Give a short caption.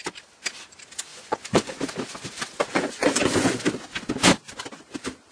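Sheet-metal exhaust heat shield of a BMW E46 being worked loose and pulled down from the underbody: irregular clanks, knocks and crinkling scrapes of thin metal, with tools clattering.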